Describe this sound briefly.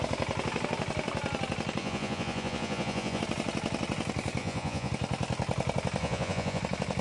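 Single-cylinder diesel engine of a two-wheel hand tractor running steadily with a fast, even chugging beat.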